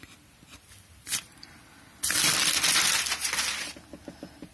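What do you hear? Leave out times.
Pencil tip flicking short, quick hair strokes across paper.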